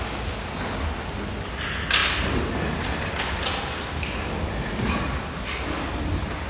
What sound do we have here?
Soundscapes > Indoors
Dipòsit de les Aigües- Universitat Pompeu Fabra Barcelona
This sound features the mix of quiet noises in the Dipòsit de les Aigües library in Barcelona.